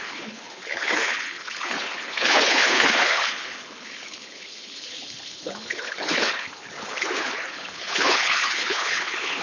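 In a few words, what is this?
sea waves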